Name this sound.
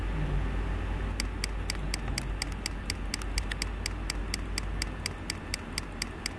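computer mouse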